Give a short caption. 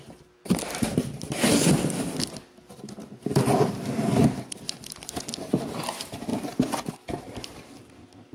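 Bubble wrap and cardboard packaging crinkling and rustling in irregular bursts as it is handled, with a few sharp knocks.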